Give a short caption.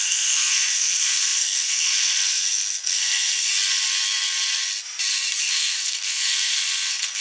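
Hollowing tool cutting inside a spinning wooden cylinder on a wood lathe.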